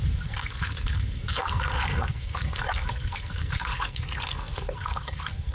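Water splashing and dribbling as a whole plucked chicken is dipped and rinsed by hand in open water: irregular small splashes and drips, busiest in the middle.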